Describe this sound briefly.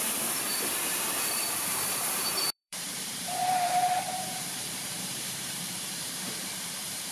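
Steady hiss of steam from Southern Railway steam locomotive No. 506 standing at a platform.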